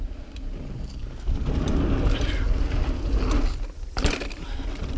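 Mountain bike rolling fast down sandy dirt singletrack: a steady rumble of wind and tyre noise, with bike rattle and a sharp clack about four seconds in.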